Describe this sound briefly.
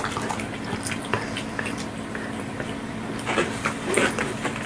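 A cat eating saury off a plate.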